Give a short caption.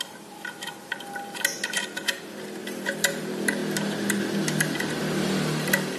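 Small metallic clicks and taps as a steel mounting bracket is fitted and fastened with a nut onto the back of a snail horn.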